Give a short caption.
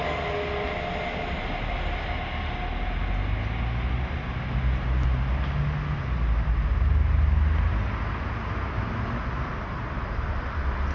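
Hamburg U-Bahn DT2 electric trains running on the track, with a steady low rumble throughout.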